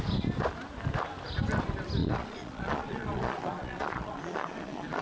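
Indistinct chatter of several people in the background, with repeated short knocks of footsteps walking across grass.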